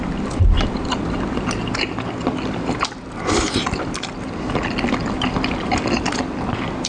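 Close-up eating sounds: noodles slurped and chewed, with many small wet mouth clicks. There is one longer slurp about three seconds in.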